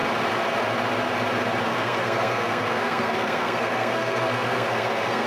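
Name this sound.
hum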